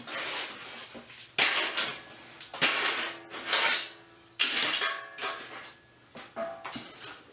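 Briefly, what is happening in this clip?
Welder laying a series of short tack welds on a steel frame.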